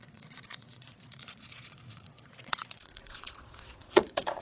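Close crinkling and rustling handling noise as hands work a rag and a small brass part for the cooling fan. A sharp knock comes near the end.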